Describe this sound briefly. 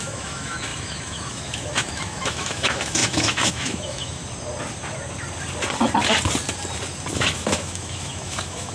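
Goats bleating now and then, with scattered scuffles and knocks, as a buck goat is brought to mount a doe in heat.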